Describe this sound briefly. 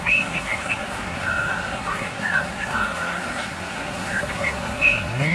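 Tractor engine sound running steadily.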